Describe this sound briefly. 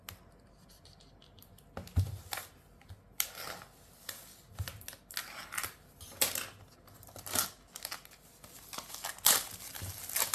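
Plastic shrink wrap being worked open with a box cutter and peeled off a cardboard box, crinkling and tearing in short scratchy bursts.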